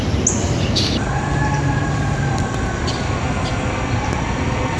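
A few short, high bird chirps in the first second. Then, from about a second in, a distant train horn sounds one long chord of several notes, drifting slowly down in pitch.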